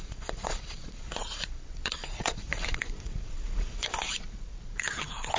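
Close-miked handling of a black plastic MAC lipstick tube: irregular sharp clicks and taps of fingernails and fingers on the case, about a dozen in all.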